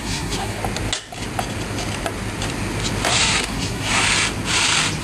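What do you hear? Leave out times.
A few sharp clicks as the small plastic rear door of a 1:18 scale toy armoured vehicle is handled.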